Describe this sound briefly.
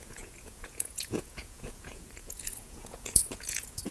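Close-miked chewing of crunchy Hot Cheetos.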